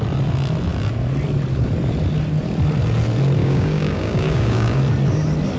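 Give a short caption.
Motocross dirt bike engine running hard, heard close from its onboard camera, the revs rising and falling again and again as the rider works through the track.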